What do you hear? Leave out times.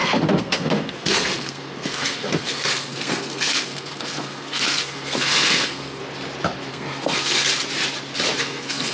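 Wooden pallet carrying a small-block Chevy 350 engine being pushed and dragged across a plastic pickup bed liner: stretches of rough scraping broken by knocks and clunks.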